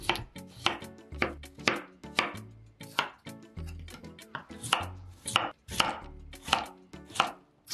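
Kitchen knife chopping peeled raw potatoes on a wooden cutting board: a steady run of sharp knocks as the blade goes through and strikes the board, about two cuts a second.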